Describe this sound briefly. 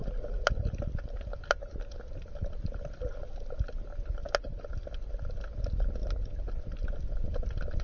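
Underwater sound picked up by a submerged camera: a muffled low rumble of moving water with many scattered sharp clicks and crackles.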